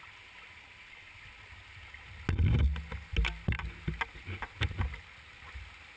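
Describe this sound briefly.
Small rocky forest stream running over stones, a steady rush of water.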